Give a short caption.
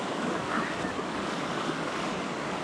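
Small shore-break waves breaking and washing through shallow water, a steady foamy rush of surf.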